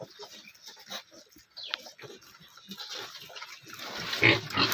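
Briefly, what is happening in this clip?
Piglets about ten days old suckling at a sow.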